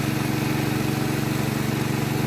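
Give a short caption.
Small engine-driven rice milling machine running steadily under load, a constant engine drone with a hiss of milled rice pouring out.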